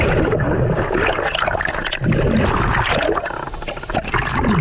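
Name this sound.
water bubbles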